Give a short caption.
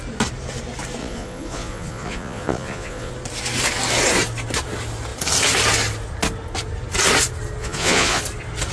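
A broom sweeping snow off concrete steps: a series of brushing swishes, with a few sharp knocks as the broom strikes the concrete. A low steady hum runs underneath.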